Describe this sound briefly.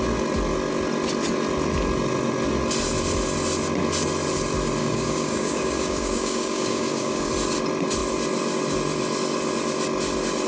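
Sandblasting in a home-made blast cabinet.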